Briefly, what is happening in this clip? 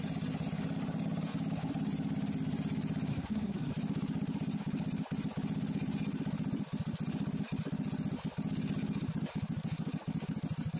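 Used Honda Supra Fit single-cylinder four-stroke motorcycle engine on a homemade go-kart being kick-started.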